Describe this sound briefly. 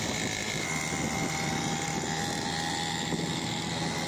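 Steady engine noise of motorbikes riding along a road, including a 49cc mini petrol dirt bike, with wind rushing over the microphone.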